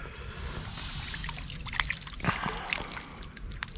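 Water trickling, dripping and splashing lightly around a freshly caught bream being brought in, with scattered small splashes and one sharper splash about two and a half seconds in.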